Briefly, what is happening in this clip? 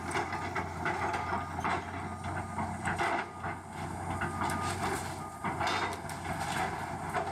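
Tracked hydraulic excavator running under load, its diesel engine humming steadily while the bucket crunches and breaks wooden framing and debris with repeated cracks and crashes.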